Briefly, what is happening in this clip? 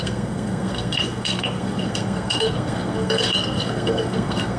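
A metal utensil clinking and scraping against the inside of a glass jar of Alfredo sauce as the last of the sauce is scraped out.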